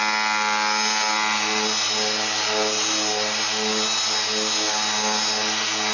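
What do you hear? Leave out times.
Electric random orbital sander running steadily, sanding paint and primer off a plastic car bumper.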